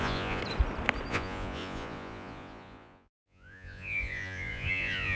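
Outdoor ambience with a steady hiss and a couple of sharp clicks, fading out to a moment of silence about halfway through. Then several birds singing, with quick rising and falling whistles and chirps.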